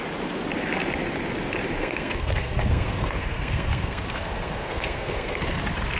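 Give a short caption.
Gravel bike ridden over a rough trail: tyres on gravel and scattered clicks and rattles, under wind buffeting the action camera's microphone.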